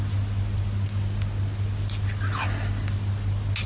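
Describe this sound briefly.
Washi tape being peeled off its roll and handled on paper.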